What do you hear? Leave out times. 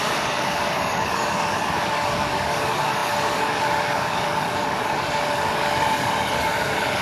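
Articulated diesel lorry hauling a shipping container approaches and drives past close by, its engine humming steadily.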